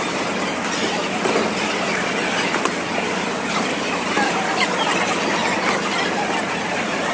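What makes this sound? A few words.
crowd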